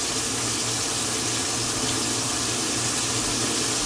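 Breaded pork chops frying in a skillet of hot oil: a steady, even sizzling hiss.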